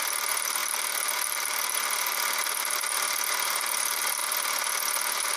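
Super 8 film projector running: a steady, fast mechanical clatter, thin and with no bass.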